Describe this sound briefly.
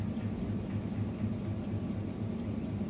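Steady, unchanging mechanical hum of a household appliance's motor, such as an air conditioner, fan or refrigerator compressor running.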